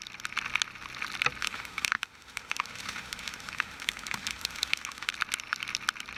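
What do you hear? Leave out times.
Heavy rain pelting the camera housing as a dense, continuous crackle of drops, over the low steady running of the ATV's engine.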